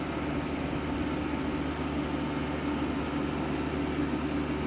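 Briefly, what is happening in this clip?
Diesel tractor engines running steadily at working speed, one of them pulling a plastic-mulch bed shaper.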